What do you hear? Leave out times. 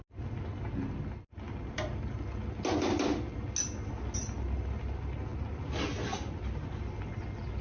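A steel spoon clinking against a stainless steel saucepan of cooking brown rice.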